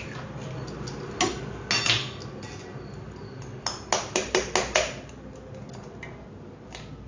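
Two eggs cracked one after the other by tapping the shells with a steel spoon over a small steel bowl. A few sharp taps come about one and a half seconds in, then a quick run of about six taps around three and a half to four and a half seconds in.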